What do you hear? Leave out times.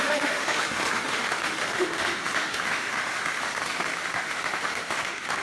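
A group of people clapping their hands in applause.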